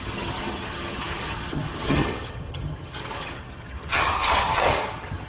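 Wooden knocks and clicks from the frame and latch of a glass observation beehive being handled: one knock, then three quick knocks near the end, the last the loudest.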